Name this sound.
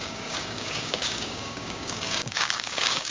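aluminium foil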